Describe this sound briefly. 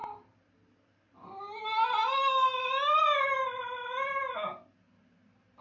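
Basenji howling while left alone by its owner.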